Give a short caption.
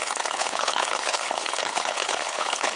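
Rain pattering on a tarp and on an empty MRE pouch hung beneath it to catch the runoff: a dense, irregular patter of drop ticks.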